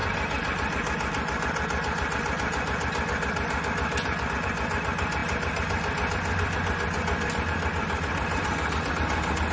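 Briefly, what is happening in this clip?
Single-cylinder horizontal diesel engine running steadily, with an even train of firing pulses.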